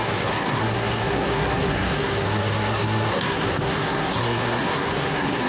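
Steady background noise like a running fan or air conditioner, with a few light clicks of a screwdriver on the metal nuts and washers that fix a floor fan's motor to its grille.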